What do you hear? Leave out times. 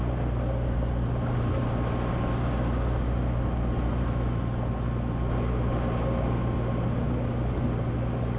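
A small motor hums steadily with one even tone.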